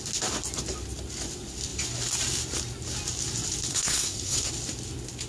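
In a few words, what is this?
bubble wrap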